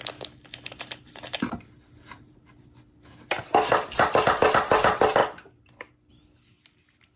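Trigger spray bottle squirting water onto the substrate of a small acrylic tarantula enclosure, a quick run of about a dozen squirts lasting about two seconds, starting a little over three seconds in. Before that come soft rustling and crackling of loose substrate and moss being poured and mixed by hand.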